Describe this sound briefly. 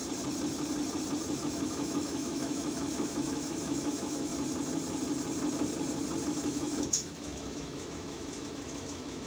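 A few sharp metal clicks as a steel mould is handled.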